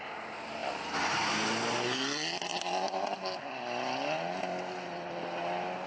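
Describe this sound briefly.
Cars accelerating away one after another, their engines revving up and dropping back at each gear change, over tyre and road noise.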